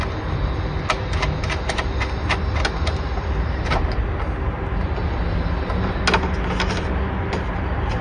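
Scattered light clicks and taps from handling a Wi-Fi antenna and its cable on a DIN-rail energy meter, over a steady low hum.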